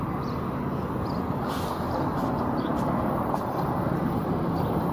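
Steady noise of road traffic, an even wash with no single vehicle standing out.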